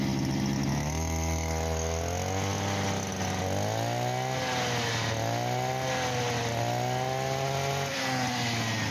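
Small engine of a three-wheeled push grass cutter, a Chinese-made engine of over 40 cc, idling for about a second and then revved up and down several times with the throttle. The revs fall back near the end.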